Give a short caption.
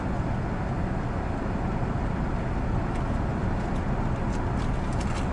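Car stopped at traffic lights with its engine idling under steady road-traffic rumble.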